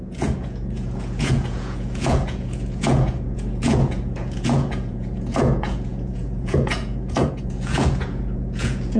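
A kitchen utensil knocking in a slow, regular rhythm, about one strike a second, over a low steady hum.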